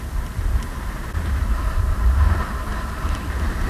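Skis sliding over packed snow on a downhill run, with wind rumbling and buffeting on the camera's microphone.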